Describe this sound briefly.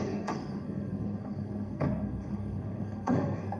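A Ford Figo's bonnet being opened: a series of sharp metallic clicks and clanks as the latch is released, the bonnet is lifted and the prop rod is swung up and set in place.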